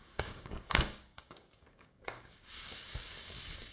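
iPad packaging being opened close to the microphone. Two sharp clicks come in the first second, the second louder. Near the end there is about a second of steady tearing hiss as the protective wrap is pulled off.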